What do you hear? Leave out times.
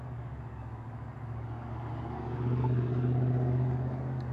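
A motor vehicle passes close by on the street.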